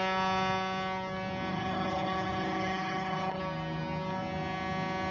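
Hockey arena goal horn, a truck air horn and a ship horn sounding together in one long held blast that starts abruptly, with the mix of horn tones shifting about one and a half seconds in. It is the horn sounded to mark a home-team goal.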